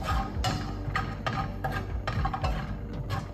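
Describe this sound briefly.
Metal kitchen tongs tossing slivered almonds as they toast in a frying pan: irregular clicks and scrapes of the tongs against the pan and the nuts.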